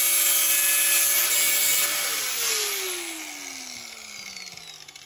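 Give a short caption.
Electric angle grinder grinding metal, its motor running at a steady whine under a harsh grinding hiss.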